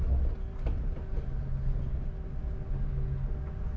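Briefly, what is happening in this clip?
Double-decker bus running, heard from inside the cabin: a low engine rumble with a steady hum and a few brief knocks and rattles from the bodywork.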